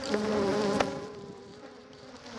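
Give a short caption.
Honey bees buzzing in flight close around an opened hive, single bees passing near with a wavering pitch that swells and fades. A few short knocks are heard among the buzzing.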